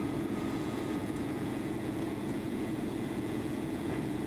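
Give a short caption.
Jet airliner cabin noise through the takeoff and initial climb: the engines and rushing air make a loud, steady rumbling hum, heard from inside the cabin at a seat over the wing.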